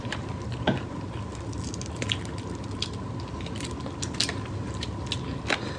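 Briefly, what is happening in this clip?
Snow crab legs being cracked and pulled apart by hand, with chewing. Short sharp cracks and clicks are scattered throughout.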